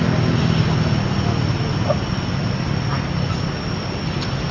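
Outdoor background of a steady low engine hum from nearby road traffic, easing off slightly, with a thin steady high whine above it.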